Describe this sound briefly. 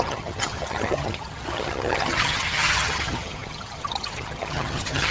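Legs wading through shallow seawater: irregular splashing and sloshing, with small waves lapping.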